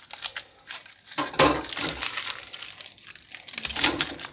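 Aluminium foil crinkling in irregular bursts as it is peeled by hand off resin-stabilised wood blanks fresh from curing in the oven, loudest about one and a half seconds in and again near the end.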